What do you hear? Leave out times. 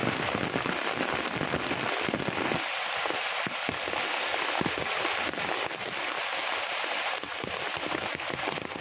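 Heavy rain pouring down: a dense, steady patter of drops striking plastic sheeting and leaves.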